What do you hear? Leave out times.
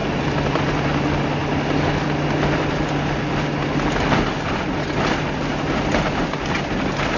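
Mitsubishi Pajero Sport driving on a snow-covered road: a steady engine drone at an even pitch under constant road and tyre noise, with a few brief knocks from the road surface.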